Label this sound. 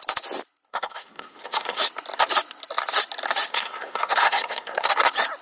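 cordless drill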